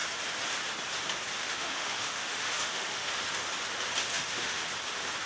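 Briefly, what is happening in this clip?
Steady, even hiss with a few faint ticks.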